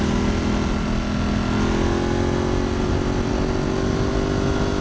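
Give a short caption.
Sport motorcycle engine being ridden hard through twisty corners, revs climbing and falling with throttle and gear changes.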